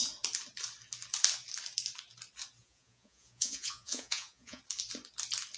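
Small plastic candy packet crinkling and crackling as it is handled and opened, in short irregular bursts with a pause about halfway through.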